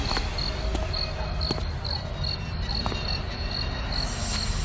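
Cricket chirping in a steady pulse, a little over two chirps a second, over a low steady rumble.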